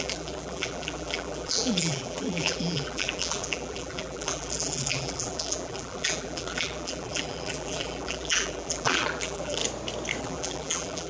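Close-up eating of fried chicken: biting and chewing, heard as irregular short crunches and clicks, with one louder crack about eight and a half seconds in.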